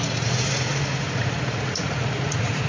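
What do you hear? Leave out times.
Batter-coated potato fries deep-frying in hot oil in a kadhai: a steady sizzle with scattered sharp pops and crackles. A steady low hum runs underneath.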